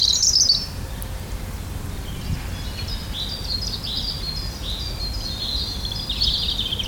Genappe, Belgique - Woods
Sound of the nature in a bucolic landscape, distant calls from the birds.